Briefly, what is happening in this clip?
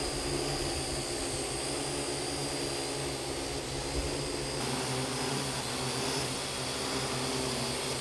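Parrot AR.Drone 2.0 quadcopter hovering: a steady buzz from its four electric motors and propellers, several steady tones over a hiss.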